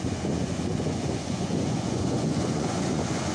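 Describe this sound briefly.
Ocean surf breaking and washing up a sandy beach, with wind buffeting the microphone.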